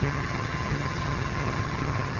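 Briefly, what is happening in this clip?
A vehicle on the move, heard from on board: a steady low engine hum with road and wind noise.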